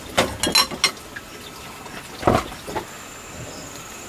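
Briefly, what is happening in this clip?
Scattered sharp knocks and clicks over a background of faint repeated animal calls.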